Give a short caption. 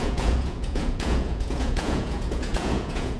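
Boxing gloves punching padded strike pads on a metal frame, two people hitting at once: a rapid, unbroken flurry of thuds for an all-out timed interval.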